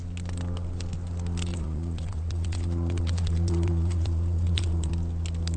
Simpson Lake, Valley Park, Missouri, USA - Simpson Lake Shelter
Water droplets from snow melting on roof of Simpson Lake Shelter. Passing plane.